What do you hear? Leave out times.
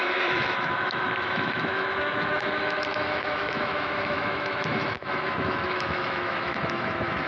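Sur-Ron electric dirt bike under way: the motor and chain whine steadily over the hiss of tyres on wet pavement and wind on the microphone, with scattered short ticks.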